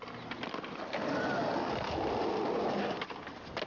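Skateboard wheels rolling over rough asphalt, with several short sharp clacks of the board hitting the ground during flatground tricks.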